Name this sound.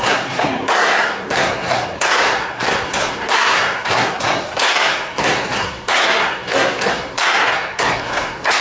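hand clapping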